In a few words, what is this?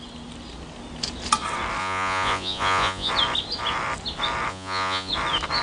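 speaker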